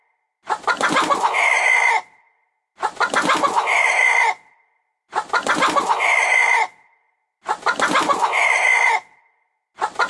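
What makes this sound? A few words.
chicken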